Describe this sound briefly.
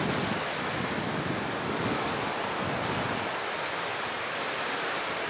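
Small Black Sea waves breaking and washing up on the shore.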